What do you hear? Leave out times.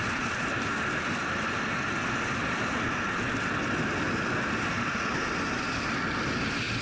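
Steady rushing wind noise on a Sony Action Cam's microphone during a fast downhill ski run, mixed with the hiss of skis on packed snow.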